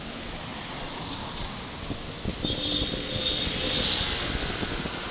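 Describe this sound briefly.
Road traffic passing on a wet road, with steady tyre and engine noise.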